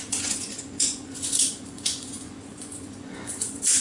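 Garlic cloves being peeled with a ceramic knife: several short, sharp scrapes and crackles of the papery skin, spaced irregularly, the loudest near the end, over a faint low steady hum.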